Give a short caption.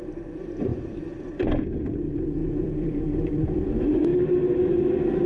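Twin Honda 225 hp V6 four-stroke outboard motors running.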